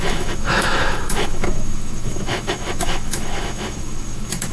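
A few sharp, isolated computer mouse clicks as a preset is picked from a dropdown menu, with a soft breath into the microphone about a second in.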